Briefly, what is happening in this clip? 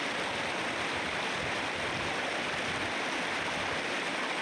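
Shallow rocky river rushing steadily close by, with splashing from a person swimming in it and a few low thumps.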